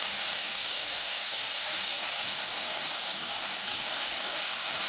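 Steady sizzling of cube steak browning in hot oil in a skillet, an even hiss.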